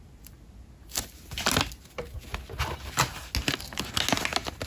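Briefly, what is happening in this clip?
Sealed plastic MRE component pouches, a drink-powder pouch and an M&M's wrapper, crinkling and rustling as they are handled and turned over.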